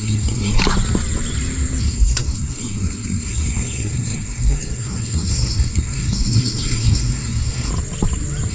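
Outdoor ambience: a steady high-pitched insect drone over a low rumble of wind on the microphone, with a few sharp clicks, the loudest about half a second in.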